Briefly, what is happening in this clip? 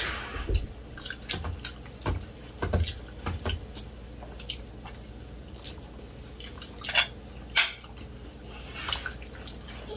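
Close-miked eating by hand: scattered short wet clicks and smacks of chewing, and of fingers tearing chicken and working rice against plates, some sharp, most faint.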